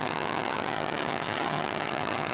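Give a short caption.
Shallow river rushing steadily over rocks and small rapids.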